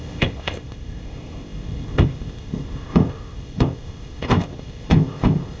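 Motorhome entry door latch clicking open twice, then a string of irregular knocks and thuds as someone climbs in through the door.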